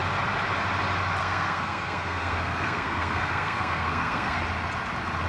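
Diesel railcar engine running steadily with a low drone as the train moves slowly.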